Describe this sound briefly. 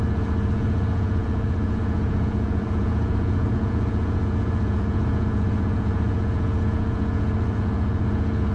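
Class 66 diesel locomotive's two-stroke V12 engine running steadily as the train travels, heard from the cab.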